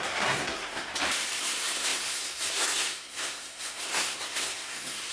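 Wrapping paper tearing and rustling as it is pulled off a panettone, then a clear cellophane bag crinkling as the wrapped cake is handled: a dense, continuous crackle.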